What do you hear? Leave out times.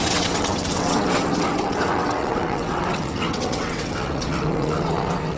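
Yellow Labrador retrievers vocalising over a steady low hum and hiss.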